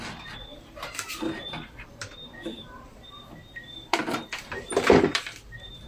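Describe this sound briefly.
Computer cables and plastic connectors being handled and rummaged through: irregular rustles and clicks.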